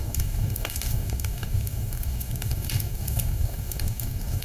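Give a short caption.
Wood logs burning in a fireplace, crackling with scattered sharp pops over a steady low rumble.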